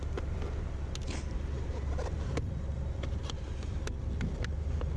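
Sharp plastic clicks and taps, several scattered ones, as a gloss black M3-style mirror cap is pressed and clipped onto a BMW 1 Series side mirror housing, over a steady low rumble.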